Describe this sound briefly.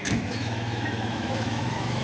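A motor vehicle's engine going by close to the microphone.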